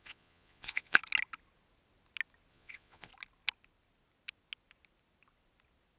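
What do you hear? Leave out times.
Water splashing and lapping against a half-submerged camera as a snorkeler swims at the surface.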